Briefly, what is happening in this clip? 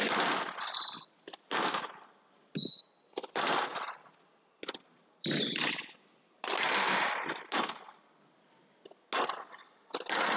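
Squash rally: sharp smacks of the ball off the rackets and the walls, about a dozen in all, each ringing on briefly in the glass court, with short high squeaks in between.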